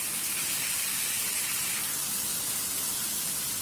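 Heavy rain pouring down in a thunderstorm, a loud, steady hiss.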